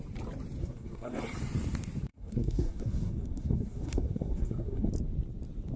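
Wind buffeting the microphone on an open boat, a steady low rumble with a few scattered clicks. The sound cuts out abruptly for an instant about two seconds in, then the same rumble resumes.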